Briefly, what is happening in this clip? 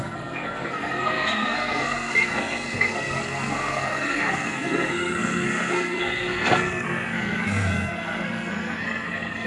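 Diesel engine and hydraulics of a Hitachi wheeled excavator working, with a steady engine note and whine.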